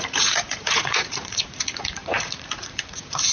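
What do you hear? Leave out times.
Foil blind-bag toy wrappers being torn open and crinkled in the hands, an irregular run of crackles and rustles.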